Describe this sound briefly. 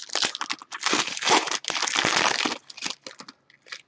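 Foil football card packs being torn open and their wrappers crinkled.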